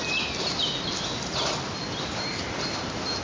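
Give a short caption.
Bonte Bentheimer piglet rooting in loose, freshly dug soil: faint, scattered crumbling and scuffing of earth under its snout. Small birds chirp in the background.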